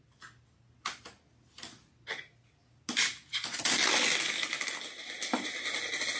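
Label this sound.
plastic discs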